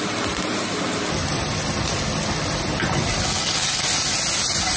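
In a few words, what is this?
frying potatoes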